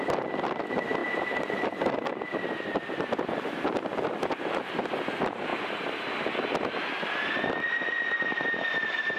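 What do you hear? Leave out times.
Boeing 767-300ER's twin General Electric CF6-80C2 turbofans whining on final approach as the airliner flies close past.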